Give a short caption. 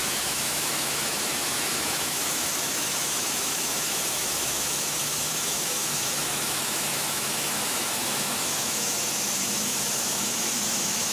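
Smart Cyclone automatic brush car wash running: water spraying and rotating brushes scrubbing the car, a steady loud hiss and rush of water with a faint low machine hum underneath.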